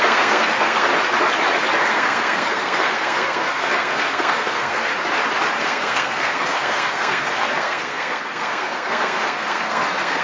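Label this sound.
applause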